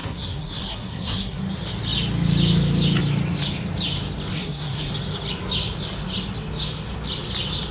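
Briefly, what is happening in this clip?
Small birds chirping rapidly and repeatedly.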